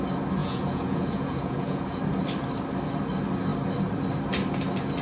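Steady low hum of a motor or fan running in the room, with a few faint light clicks.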